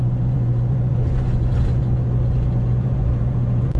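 Semi truck cab at highway speed: a steady low engine drone over road noise. The drone cuts off abruptly with a brief dropout just before the end.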